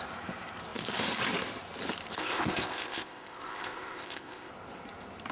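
Plastic shrink-wrap on a cardboard box crinkling and rustling as hands handle the box, with a run of sharp taps and clicks around the middle, quieter in the second half.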